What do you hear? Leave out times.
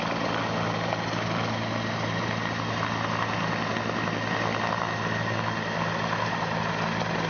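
Bell 412EP helicopter in flight: its main rotor and twin turbine engines running steadily.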